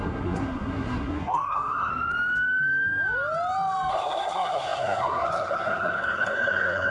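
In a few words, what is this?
fire engine siren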